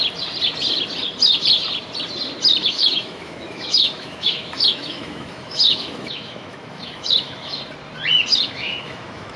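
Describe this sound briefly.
Busy chirping from a flock of house sparrows: many short, quick chirps overlapping almost without a break, some sliding down in pitch.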